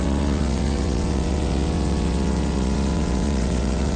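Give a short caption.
Car audio subwoofers playing one steady, very loud bass test tone for a sound-pressure-level meter reading, heard from inside the car.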